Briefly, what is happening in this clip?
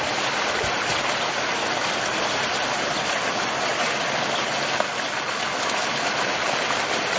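Water running steadily down a small rock-lined garden stream fed by a little waterfall, an even rushing and splashing.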